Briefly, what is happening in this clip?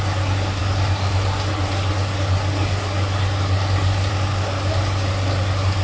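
Steady low mechanical hum, unchanging, like a motor or fan running.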